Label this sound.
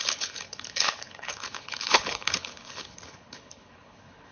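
booster pack wrapper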